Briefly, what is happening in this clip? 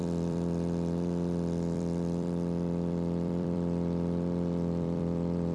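Kawasaki Ninja sport bike's inline-four engine idling steadily through an aftermarket full-system exhaust with a LeoVince-style muffler.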